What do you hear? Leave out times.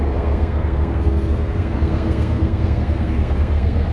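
Military helicopter flying low overhead.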